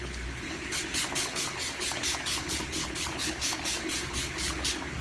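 Urban Decay De-Slick setting spray pumped in a rapid run of short, faint sprays, about four or five a second, starting about a second in, misting the face to set the makeup.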